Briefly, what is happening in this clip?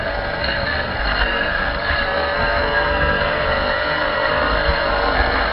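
Babetta 207 moped's small single-cylinder two-stroke engine running steadily at an even pitch while riding along a dirt track, with a low rumble underneath.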